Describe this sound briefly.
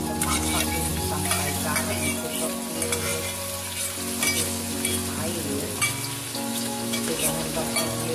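Diced Chinese sausage and corn kernels frying with a steady sizzle in a wok, while a metal spatula repeatedly scrapes and clinks against the pan as the food is stirred.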